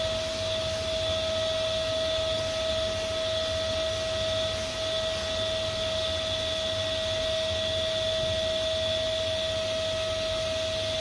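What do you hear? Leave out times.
Canister vacuum cleaner running steadily, its motor giving an even, high whine over a constant hiss.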